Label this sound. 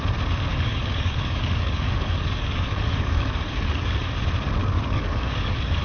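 wind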